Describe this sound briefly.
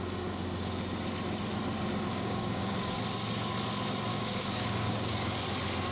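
Norfolk Southern diesel freight locomotives approaching slowly: a steady low engine drone that grows steadily louder as they draw near.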